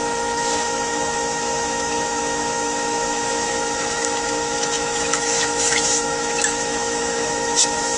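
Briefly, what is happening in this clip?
Electric pottery wheel's motor running with a steady hum made of several fixed tones.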